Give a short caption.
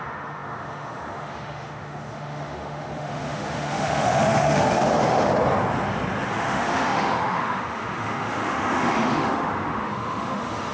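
Road traffic passing on a main road: articulated lorries and cars go by one after another, the engine and tyre noise swelling as each passes.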